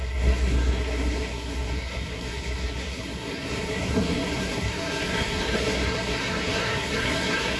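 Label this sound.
freight train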